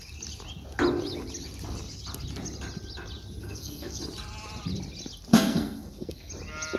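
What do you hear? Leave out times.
Goats bleating, about six quavering bleats spread through, with several sharp knocks in between.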